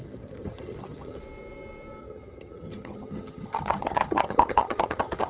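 A fast rattling clatter of about ten clicks a second starts a little over halfway through and grows loud, over a steady high drone of held tones. A soft low thump comes near the start.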